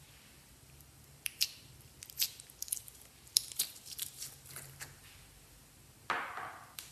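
Sticky clear slime with confetti peeling out of a small cup, giving a run of sharp crackling clicks and pops, then one short squelch about six seconds in as the lump is pressed down into the bowl.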